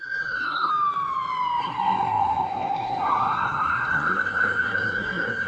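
Emergency vehicle siren wailing: its pitch slides slowly down over about three seconds, jumps sharply back up, holds, and begins sliding down again near the end.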